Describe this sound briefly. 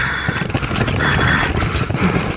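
Handling noise from a camera being grabbed and brought close.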